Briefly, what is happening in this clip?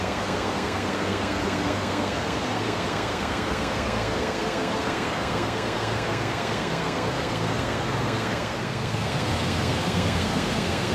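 Loud, steady rush of water tumbling down a stream cascade.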